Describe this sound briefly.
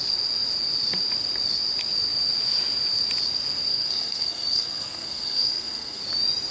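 Hooked fish thrashing and splashing at the water's surface as it is fought on a pole, in several bouts.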